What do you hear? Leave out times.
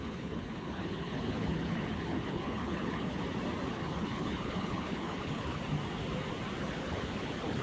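Ocean surf breaking and churning around pier pilings: a loud, steady rumble with no distinct single crashes.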